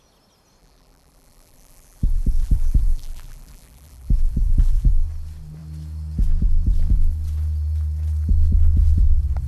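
Low, heartbeat-like thumps over a deep drone, starting suddenly a little over one and a half seconds in and coming in quick clusters, with a steady low tone joining from about five and a half seconds in: a pulsing tension score.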